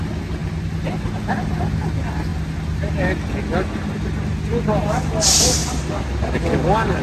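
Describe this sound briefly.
Steady low drone of slow-moving vehicle engines as flower-covered parade floats roll past.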